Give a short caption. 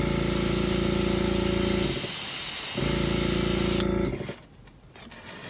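Airbrush spraying a dot of paint through a stencil onto a crankbait.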